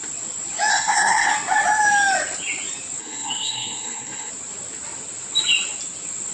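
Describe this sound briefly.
Many short bird chirps and calls scattered throughout, over a steady high insect drone.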